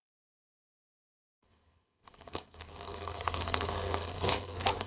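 Dead silence for about two seconds, then a low hum with scattered sharp clicks and knocks: handling noise from a handheld camera being moved about.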